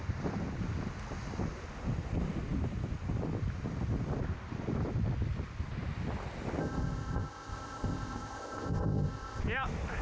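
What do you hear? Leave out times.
Wind buffeting the microphone in uneven gusts over surf washing against a rock ledge.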